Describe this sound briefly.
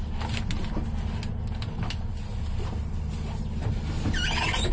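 Rustling, scraping and knocking of a person reaching in among hoses in a cramped boat compartment, groping for a cable, over a steady low hum.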